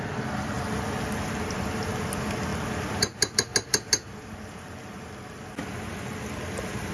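A metal spoon tapped six times in quick succession against a rim, knocking minced garlic off into the pot, with a steady hiss around it.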